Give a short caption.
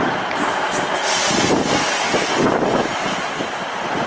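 ScotRail Class 170 Turbostar diesel multiple units running through the station.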